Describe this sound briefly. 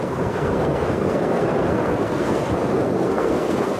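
Wind rushing across the microphone on the deck of a sailboat under way, over the wash of sea water along the hull: a steady, unbroken rush of noise.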